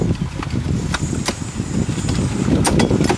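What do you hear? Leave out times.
Wind rumbling on the microphone.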